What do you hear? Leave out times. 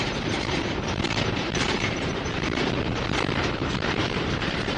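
Freight train's double-stack well cars rolling past at close range: a steady, even noise of steel wheels running on rail.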